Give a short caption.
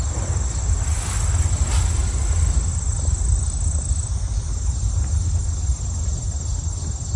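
Crickets chirring steadily in a high, thin pitch over a steady low rumble.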